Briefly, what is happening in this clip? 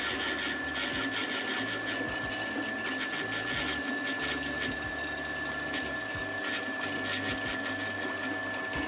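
A power tool machining the aluminium plate: a steady high whine over rapid, continuous chattering.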